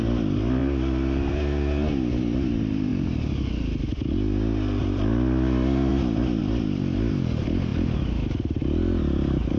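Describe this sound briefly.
KTM dirt bike engine revving up and down over and over as it is ridden.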